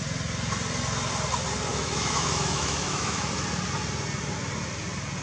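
A small engine running steadily with a fast low pulsing, growing louder about one and a half seconds in and then slowly fading.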